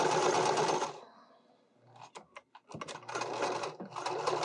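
Domestic sewing machine stitching across a folded spandex-and-elastic edge in short runs. It stops about a second in, gives a few light clicks, then runs again from about three seconds in with a brief pause just after four seconds.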